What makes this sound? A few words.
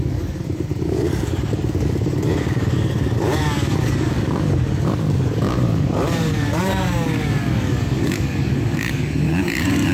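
motorcycle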